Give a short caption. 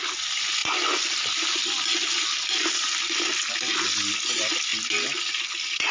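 Sliced kikiam and fishballs frying in hot cooking oil in a wok.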